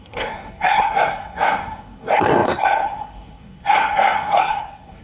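A dog barking repeatedly in short runs, about ten barks in all.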